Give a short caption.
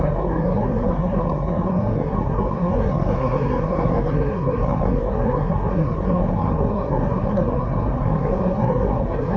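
Car driving along at a steady pace: an even engine hum with tyre and road noise, unchanging throughout.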